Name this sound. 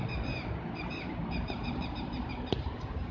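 bird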